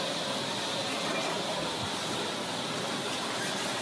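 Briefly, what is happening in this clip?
Steady hissing kitchen background noise, with a few faint taps of a knife meeting the cutting board as a raw spoon worm is sliced.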